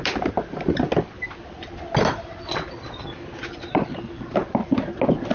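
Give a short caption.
Irregular wooden knocks and clicks as a steel F-clamp is taken off a bent laminated wood strip in a block jig and a hand tool works at the wood on a plywood bench.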